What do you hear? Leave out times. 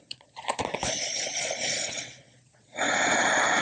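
Slow, deep breathing made audible by a person holding a yoga pose.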